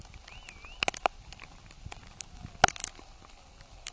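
Rain, with irregular sharp ticks of raindrops striking close to the microphone; the loudest comes a little under three seconds in. A short warbling whistle sounds about half a second in.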